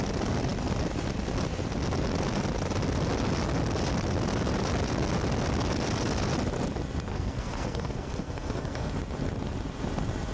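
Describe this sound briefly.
Ski-Doo snowmobile running along the trail at speed, its engine and track noise mixed with wind rushing over the microphone.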